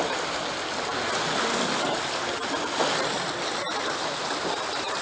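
Shallow rocky river rushing steadily, the water flowing over stones and around the legs of a table standing in the current.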